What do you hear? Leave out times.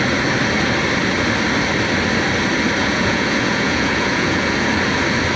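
Hand-held gas torch burning with a steady hiss, its flame held on a steel punch to heat it red hot.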